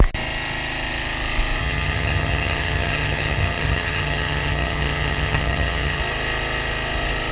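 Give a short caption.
Log splitter's 6.5 hp Briggs & Stratton single-cylinder petrol engine running steadily, driving the hydraulic pump.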